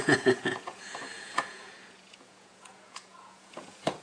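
A woman's laughter trailing off in the first moment, then a few light clicks and taps as the clear plate of a Stamparatus stamp positioner is handled and lifted.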